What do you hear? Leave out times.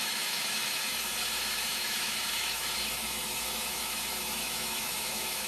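Laser etching machine running with a steady airy hiss.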